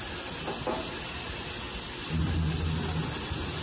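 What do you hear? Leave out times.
Oxy-fuel cutting torch on a CNC cutting machine burning through thick steel plate: a steady high hiss of the cutting flame and oxygen jet.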